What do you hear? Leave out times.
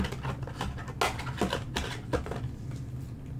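Trading cards being handled and flipped through: faint rustles and small sharp clicks.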